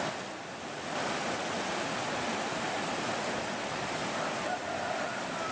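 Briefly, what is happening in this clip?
Fast water rushing and churning down a concrete-lined irrigation canal.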